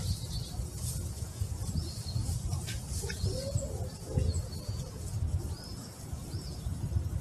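A hen being held for a feather check gives a short, soft low call about three and a half seconds in, with a few faint high bird chirps and a steady low rumble underneath.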